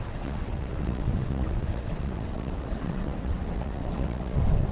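Wind buffeting the microphone over the rushing noise of a boat under way, with a stronger gust near the end.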